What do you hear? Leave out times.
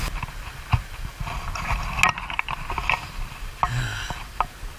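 Handling noise from a fly rod and line being worked by hand: scattered sharp clicks and taps.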